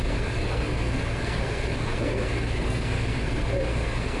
Beitou, Taipei City - MRT
Inside the MRT, from Fuxinggang Station to Qiyan Station, Sony PCM D50 + Soundman OKM II
1 September 2013, ~16:00